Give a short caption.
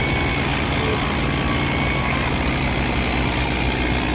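Swaraj 855 XM and old Eicher 5660 tractors' diesel engines running flat out under heavy load as the two tractors pull against each other in a tug-of-war. The sound is a loud, steady engine drone that holds without letting up.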